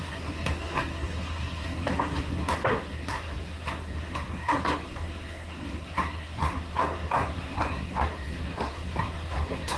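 Aviation snips cutting galvanized sheet-metal duct stack: a run of short, irregular metallic snips and clicks as the blades close through the steel, coming quicker in the second half. A steady low hum runs underneath.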